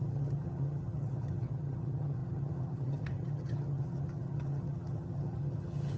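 A steady low hum, with faint scrapes and a click of a fillet knife cutting through a deer's neck.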